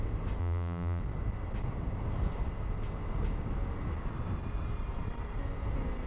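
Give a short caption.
Steady wind and road rumble on a helmet or handlebar camera's microphone as a Yamaha Mio scooter cruises at a constant speed.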